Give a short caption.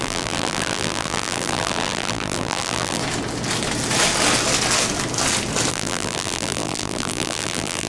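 Plastic bread bag crinkling and rustling as English muffins are taken out of their package.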